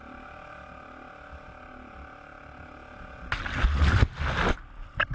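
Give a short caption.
A steady background of several held, even tones.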